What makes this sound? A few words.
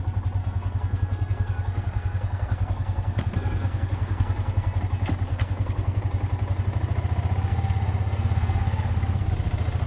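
motorcycle engine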